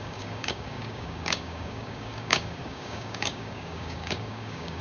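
Baseball trading cards flicked one at a time off the front of a hand-held stack, each giving a faint sharp card click, about one a second.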